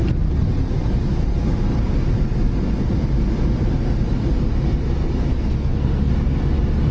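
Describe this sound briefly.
Steady low rumble of a small car's engine and road noise heard inside the cabin while driving.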